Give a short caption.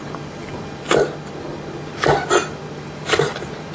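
Kitchen knife slicing red chillies on a wooden chopping board.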